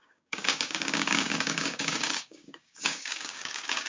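A deck of tarot cards being riffle-shuffled by hand: two runs of rapid card flicks, the first starting about half a second in and the second after a brief pause.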